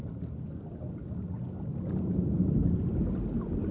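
Low, muffled underwater ambience: a steady rumble of moving water, growing a little louder about halfway through.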